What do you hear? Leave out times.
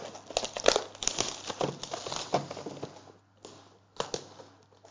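Plastic shrink-wrap being torn and peeled off sealed cardboard trading-card boxes, crinkling and crackling in irregular bursts with a few short pauses.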